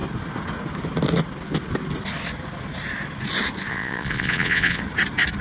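Marker nib scratching and rubbing on textured paper, colouring in with many short strokes that come in a quick run about four and a half seconds in.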